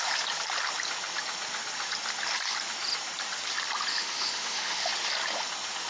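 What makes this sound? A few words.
water splashing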